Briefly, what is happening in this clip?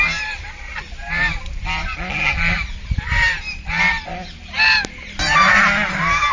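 A flock of white domestic geese honking.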